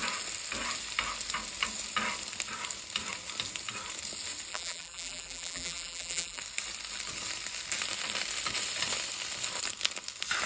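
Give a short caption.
Beaten egg sizzling in a rectangular tamagoyaki pan as it is stirred and rolled into an omelette.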